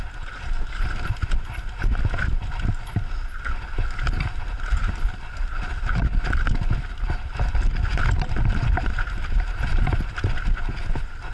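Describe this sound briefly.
Downhill mountain bike rattling and clattering over rocks and roots, picked up by a chest-mounted GoPro HERO3: a constant stream of irregular knocks and jolts from the bike, over a steady low rumble.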